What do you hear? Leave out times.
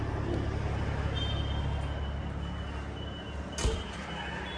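Steady low hum of idling diesel trucks and warehouse background noise.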